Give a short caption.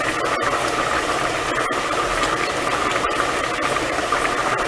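Ham hocks at a rolling boil in a pot with its glass lid set ajar: steady bubbling with many small pops.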